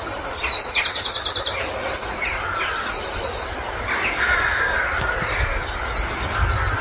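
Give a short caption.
Dawn birdsong: several birds singing and calling, with high rapid trills repeating over and over, over a low outdoor rumble.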